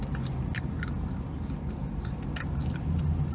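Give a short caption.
A mouthful of giant sesame seed cookie being chewed close to the microphone, with scattered small clicks and crackles.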